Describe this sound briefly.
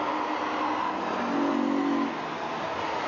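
Several cars running at speed on a race circuit, their engine notes overlapping and rising and falling in pitch as they accelerate and pass.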